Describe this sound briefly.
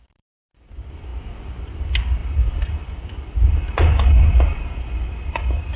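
Wood fire crackling in an open tiled stove.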